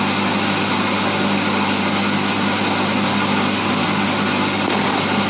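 Steady hum and hiss of reef aquarium pumps, with a single short click about four and a half seconds in.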